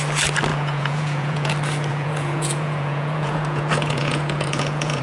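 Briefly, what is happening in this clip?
Handling noise from a handheld camera being moved around.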